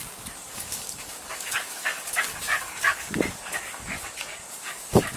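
Welsh corgi claws clicking on concrete as the dogs trot, with two short low woofs, the louder one near the end.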